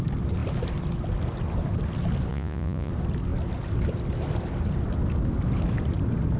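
Wind rumbling on the microphone over small waves lapping, with a faint high chirp repeating about twice a second.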